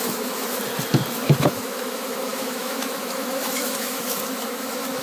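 A honeybee swarm buzzing in a steady hum around an open hive box as it is being hived, with two short knocks a little under one and a half seconds in.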